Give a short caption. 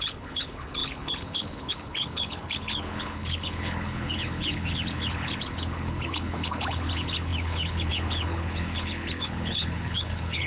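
A flock of young ducklings peeping constantly, many short high cheeps overlapping.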